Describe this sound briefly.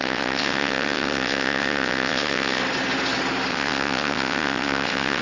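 Tractor engine running steadily at working speed, driving a PTO-powered small square baler that is baling hay.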